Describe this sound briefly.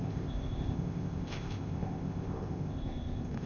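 Elevator car running: a steady low mechanical hum, with a few faint clicks and two short high beeps.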